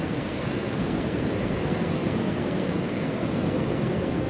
Swallow Cave, Lüdao Township - sound of the waves
Environmental sounds, sound of the waves
Zoom H2n MS +XY